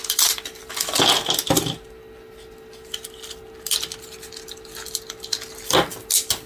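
Thin plastic orchid pot crackling and snapping as it is cracked apart and pulled off the root ball and bark, with rustling of shredded paper packing. The handling comes in irregular crunches, a cluster of them about a second in and a single sharp snap, the loudest, about six seconds in.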